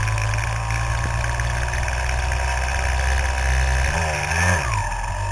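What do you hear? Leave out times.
1999 Kawasaki KX250's 250cc two-stroke single-cylinder engine revving up and down as the dirt bike is ridden, its pitch rising and falling repeatedly.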